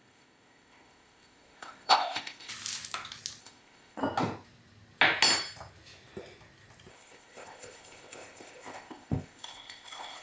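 A metal spoon clattering and clinking against a glass mixing bowl, one clink ringing, then a wire whisk beating thin batter in the bowl with quick, light scraping ticks from about five and a half seconds in.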